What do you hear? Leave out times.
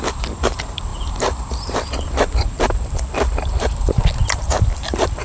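Close-up eating sounds of a man chewing and biting braised pork leg, roast duck and fresh greens: wet smacks and small crunches throughout.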